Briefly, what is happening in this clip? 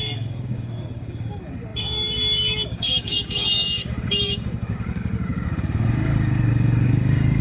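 Busy street-market traffic: scooter and motorbike engines running at low speed under a murmur of crowd voices, with vehicle horns honking several times.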